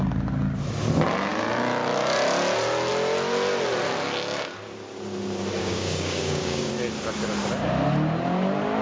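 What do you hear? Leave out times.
Several sports cars, one after another. First a Lamborghini Aventador Roadster's V12 is revved up and down a few times.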